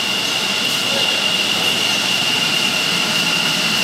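Metro train running behind the platform screen doors of an underground station, a steady rumble with a high, steady whine held throughout; it grows a little louder about a second in.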